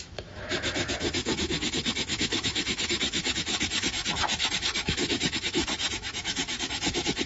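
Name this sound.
colored pencil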